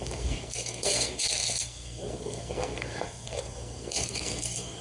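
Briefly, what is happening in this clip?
Stiff, transparent Turkish net fabric rustling and crinkling in short, faint scrapes as hands smooth it flat over a taffeta circle skirt and pin it down.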